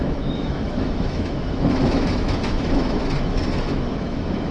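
London Underground 1992 Tube Stock train running in tunnel, heard from inside the car: a steady rumble of wheels on rail. It grows louder with a run of rapid rail clicks about two seconds in.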